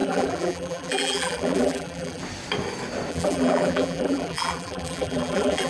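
Metal spatula scraping and knocking against a non-stick frying pan in several short strokes, with one sharp click, as a rolled rice-flour crepe is pushed into shape.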